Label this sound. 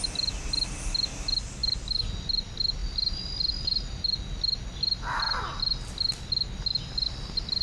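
insect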